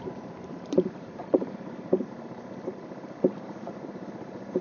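Water lapping against the side of a small boat, with a few soft, irregular slaps or knocks on the hull.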